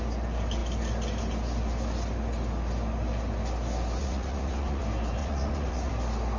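A steady low hum, with faint soft rustles as paper drawing sheets are lifted and turned over.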